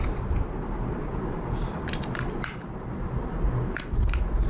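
Small plastic clicks and taps as batteries are pressed into a TV remote's battery compartment: a few short, sharp clicks in three quick groups.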